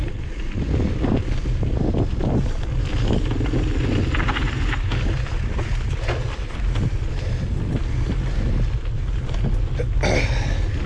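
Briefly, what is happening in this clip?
Steady low rumble of wind on the microphone of a mountain bike riding along a dirt trail, with tyre and trail noise and a few sharp knocks and rattles from bumps.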